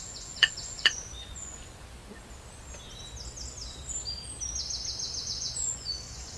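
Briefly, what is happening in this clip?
A kitchen knife slicing a small red onion on a ceramic plate.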